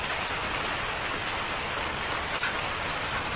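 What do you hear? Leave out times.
Gentle rain falling steadily: an even hiss of rainfall with individual drops ticking sharply here and there.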